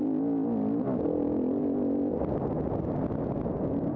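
KTM 350 EXC-F Six Days four-stroke single-cylinder enduro engine running hard under throttle, its pitch wavering up and down. After about two and a half seconds the even engine tone breaks into a rougher, choppier sound.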